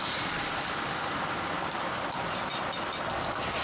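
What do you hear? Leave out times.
Cooking at a portable gas stove: a spoon and a wooden spatula tapping and scraping in a pan of stew.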